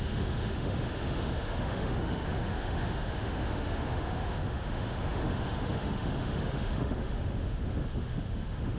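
Rough sea surging and breaking against rocks, with wind buffeting the microphone in a steady low rumble.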